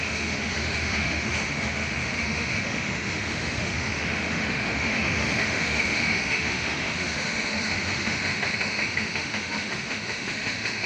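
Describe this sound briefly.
Freight train of tank cars rolling steadily past, steel wheels rumbling and clattering over the rails.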